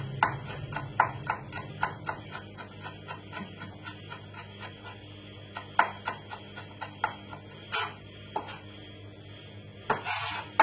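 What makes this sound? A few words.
knife chopping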